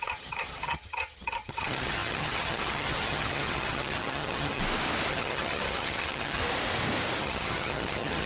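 Lake waves washing and splashing against the rocks of the shoreline, with wind on the microphone; one louder surge comes about four and a half seconds in. It opens with a short run of pitched ticks, about four a second, that stops abruptly about one and a half seconds in.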